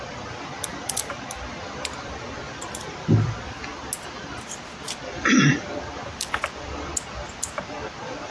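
Computer mouse clicking a dozen or so times at irregular intervals. A short low thump comes a little before the middle, and a brief vocal sound from a person, the loudest moment, about five and a half seconds in.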